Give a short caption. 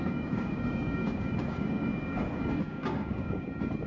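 TasRail freight train's container flat wagons rolling past, with wheels clicking over rail joints and a steady high-pitched whine over the rumble.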